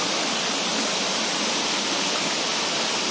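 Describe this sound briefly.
Waterfall rushing: a steady, even hiss of falling water.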